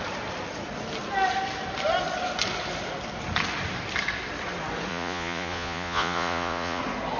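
Echoing indoor ice-rink sound of sled hockey play: distant shouting voices, with a few sharp clacks of sticks and puck on the ice at about two and a half, three and a half and five and a half seconds in.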